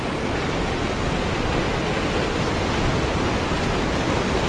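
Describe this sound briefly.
Tsunami floodwater rushing through a town, a dense, steady roar of churning water with no distinct knocks.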